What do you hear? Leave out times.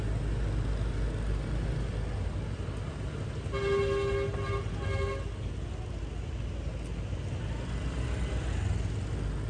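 Road traffic rumbling steadily.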